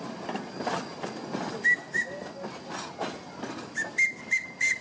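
Open passenger coaches and a caboose rolling past, their wheels clicking and clattering over the rail joints. From about two seconds in comes a run of short, high-pitched metallic pings, each starting with a sharp click.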